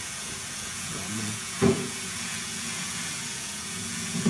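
A steady hiss with a low hum underneath that starts suddenly and runs on. Two brief louder sounds come about two seconds in and near the end.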